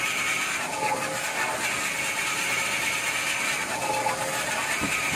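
Semi-automatic band-saw cutting machine for toilet-paper and kitchen-towel rolls running steadily with a hissing whir. Its note changes briefly about half a second in and again about three and a half seconds in, and two short knocks come about four and a half seconds in.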